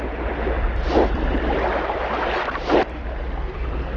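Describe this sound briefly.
Rushing water and spray from a boat running over choppy waves.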